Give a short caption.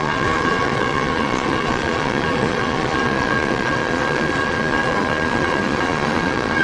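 Coal cars of a freight train rolling past: a steady rumble of steel wheels on rail with clickety-clack over the joints, and steady high-pitched tones running over it.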